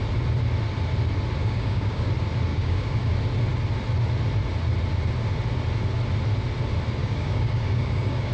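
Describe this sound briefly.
Steady low hum of background machinery or room noise.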